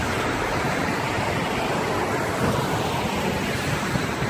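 Steady hiss of heavy rain falling on a wet street.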